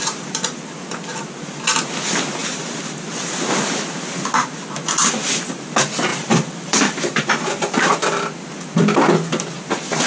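Tent fabric rustling with scattered clicks and knocks as the tent is hung on wall hooks from a wooden stepladder, and a louder clatter near the end as the stepladder is taken hold of and moved.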